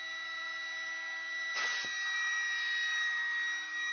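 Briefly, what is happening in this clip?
Electric air pump running with a steady high whine as it inflates a chamber of an inflatable pool.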